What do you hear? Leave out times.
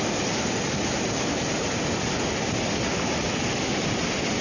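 Steady rush of ocean surf breaking and washing up the beach, mixed with wind.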